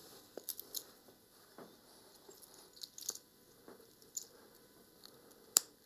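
Small, faint clicks and clinks of a stainless steel and crystal watch bracelet being handled and fastened on the wrist, with one sharper click a little before the end.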